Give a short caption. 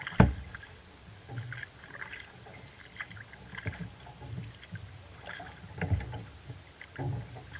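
Necky Chatham 18 sea kayak being paddled: splashing and dripping from the paddle strokes over a steady watery hiss.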